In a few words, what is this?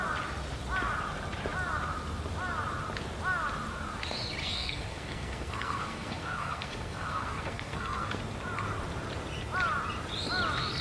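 crow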